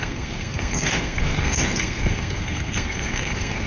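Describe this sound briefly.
Small garden songbirds giving thin, high-pitched calls.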